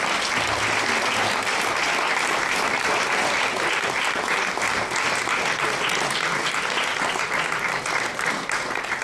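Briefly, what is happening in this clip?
Audience applauding.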